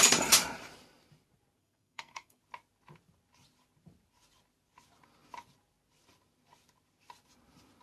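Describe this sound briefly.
Screwdriver clicking and scraping against the plastic housing of a Tefal Maestro steam iron as the shell is pried apart. Scattered small clicks.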